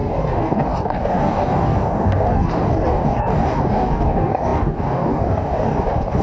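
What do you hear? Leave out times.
Railroad cars' steel wheels rolling on the rails directly overhead, heard from between the rails: a loud, steady rumble with clacking as the wheelsets pass.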